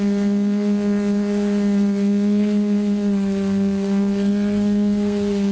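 QAV 500 quadcopter's brushless motors and propellers humming in flight as heard from the onboard camera, a loud steady drone that rises and dips slightly in pitch, with a thin high whine above it.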